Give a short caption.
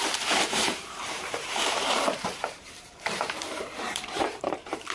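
Bubble wrap and plastic packaging crinkling and rustling in irregular bursts as they are handled and pulled off by hand, with many sharp crackles.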